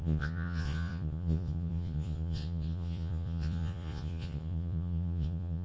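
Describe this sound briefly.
Crochet keychains being handled, with scattered faint clicks and ticks of their metal key rings, over a steady low hum.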